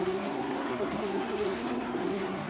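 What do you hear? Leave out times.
A pack of dirt-track pro trucks racing, several engines running together at speed in a steady, loud, blended drone.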